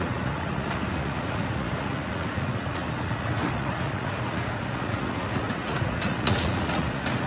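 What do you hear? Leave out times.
Machinery noise of a magnesium oxide board production line: a steady running noise with scattered knocks and clatter.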